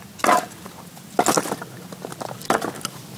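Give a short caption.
Ka-Bar Large Heavy Bowie knife chopping into a wooden log, a dozen or so irregular sharp chops.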